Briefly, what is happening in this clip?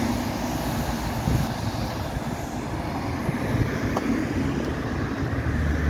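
Road traffic on a street beside the pavement: a steady rush of tyres and engines that swells a few times as cars pass.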